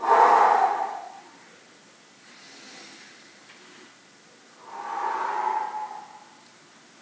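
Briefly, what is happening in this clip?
A couple of sharp clicks or knocks early on.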